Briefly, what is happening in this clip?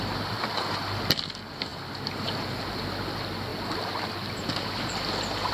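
Small waves lapping steadily at the lake's edge, with a light wash of wind.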